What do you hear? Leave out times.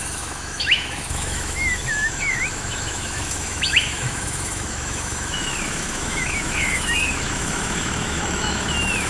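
Forest ambience: birds chirping and calling throughout over a steady high insect buzz, with a low hum underneath.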